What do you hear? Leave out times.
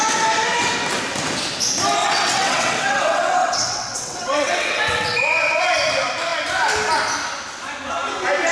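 Indoor basketball game: the ball bouncing on the court with players' shouts and calls, echoing in the gymnasium hall.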